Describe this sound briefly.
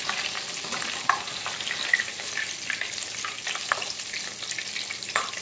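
Hot oil sizzling and crackling steadily as vermicelli-coated bread cutlets deep-fry in a pot, with many small pops and a few sharper clicks.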